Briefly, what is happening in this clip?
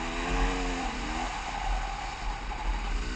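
Dirt bike engine on the move, its revs climbing and dropping again and again as it accelerates and changes gear, with wind rushing over the microphone.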